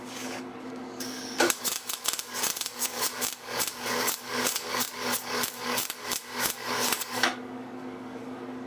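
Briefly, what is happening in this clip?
MIG welder arc crackling and sizzling as a nut is welded onto a steel plate ground clear of its zinc coating.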